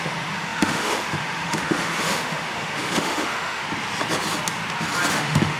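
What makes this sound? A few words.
PVC pipe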